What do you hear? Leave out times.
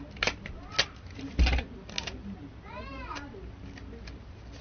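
Scattered clicks, taps and rustles of paper and sticky tape being handled as a paper cover is taped onto a tablet, with a few dull knocks on the table.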